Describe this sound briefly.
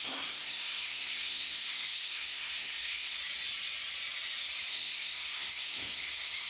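Steady hiss of a hand-held pressure sprayer misting engine-cleaning chemical.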